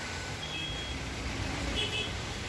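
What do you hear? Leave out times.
Heavy rain pouring down on a busy road as traffic drives through it: a steady hiss of rain and wet tyres over a low rumble of engines.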